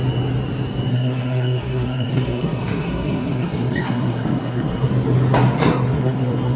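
Subway train running through a tunnel with a steady rumble of wheels on rail. A thin high squeal runs through the first few seconds, and two sharp clicks come close together about six seconds in.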